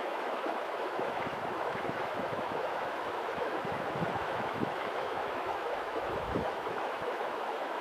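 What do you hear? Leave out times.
Steady rushing of running water.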